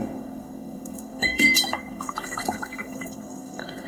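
A paintbrush being rinsed in a glass water jar: one sharp clink of the brush against the glass with a brief ring about one and a half seconds in, then a few lighter taps and small water sounds.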